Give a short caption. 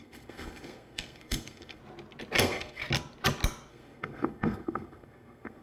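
Bar clamps being fitted and tightened on a glued wooden bench leg: a scattered series of sharp clicks and knocks of the clamps' metal bars and jaws against the wood.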